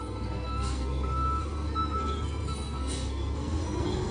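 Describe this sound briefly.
Automated side-loader garbage truck at work: its diesel engine revs up and holds with a steady whine while the hydraulic arm dumps a cart, with three loud bangs as the cart and trash slam into the hopper.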